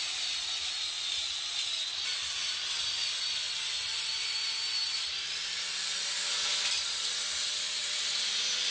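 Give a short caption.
Handheld angle grinder running and grinding steel knife blades, a harsh scraping hiss of the abrasive disc on the metal.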